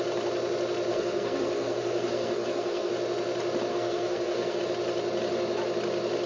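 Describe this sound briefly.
Steady mechanical hum of a motor running at a constant pitch, unchanging throughout.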